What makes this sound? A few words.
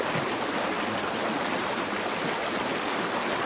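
water sound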